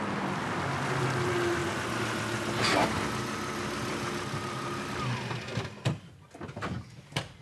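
Car engine running as the car pulls up, with a short sharp noise about two and a half seconds in. The engine is switched off about five and a half seconds in, followed by a few sharp clicks and knocks of the car door being opened.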